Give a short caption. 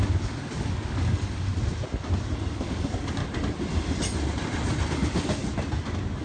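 BNSF double-stack intermodal freight train passing close by at speed: steady rumble with rapid clicking of wheels over rail joints and an occasional faint wheel squeal.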